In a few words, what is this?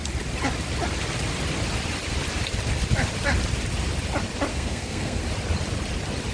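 rooster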